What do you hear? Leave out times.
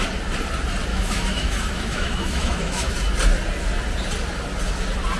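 Busy warehouse store ambience: indistinct chatter of shoppers over a steady low hum.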